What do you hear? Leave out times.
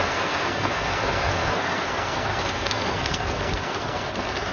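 Heavy rain on a moving car and tyres on a flooded road, heard from inside the car as a steady noise.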